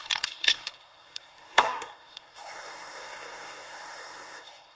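A series of sharp clicks from switching on a 1999 Harley-Davidson Road King Classic's ignition and controls, with one louder click a little under two seconds in. Then a steady electric whine runs for about two seconds and stops, as the bike's electrics come on ahead of starting.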